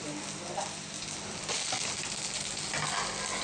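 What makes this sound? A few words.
frying food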